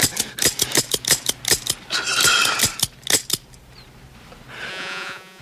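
A quick run of sharp metallic clicks, about four or five a second, that stops about three and a half seconds in, followed by a brief soft hiss.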